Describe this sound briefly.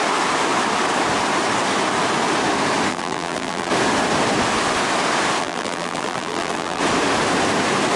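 Muddy floodwater rushing through a river in flood.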